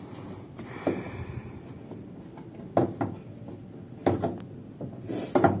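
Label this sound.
washing machine beeper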